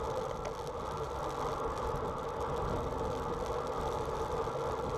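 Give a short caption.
Steady rush of wind over a bike-mounted camera's microphone, mixed with road bike tyres rolling on asphalt at speed.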